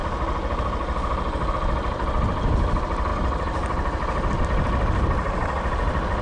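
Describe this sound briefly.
Honda XRE 190's single-cylinder four-stroke engine running steadily at low speed as the motorcycle rolls along.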